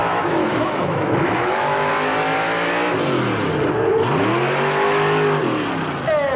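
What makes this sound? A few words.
truck engine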